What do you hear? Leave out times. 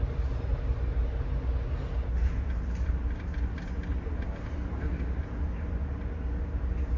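Steady low rumble of a ferry's engines and hull vibration, heard inside the passenger decks while the ship is under way.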